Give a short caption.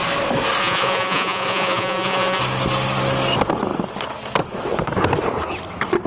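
Skateboard on a metal-sheeted mini ramp.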